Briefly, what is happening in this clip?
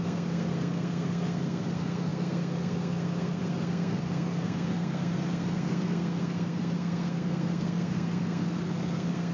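Single-engine floatplane's piston engine and propeller running steadily in flight, heard from inside the cockpit: a constant loud hum with one strong low tone and no change in pitch.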